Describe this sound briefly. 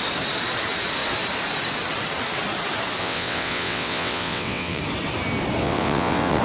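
F/A-18 fighter's jet engines running with a loud, steady roar and a high turbine whine.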